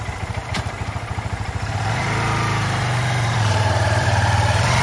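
SYM VF3i 185 scooter-style motorcycle's single-cylinder engine running at idle with an even beat, then opened up a little about two seconds in as the bike moves off, running steadier and somewhat louder.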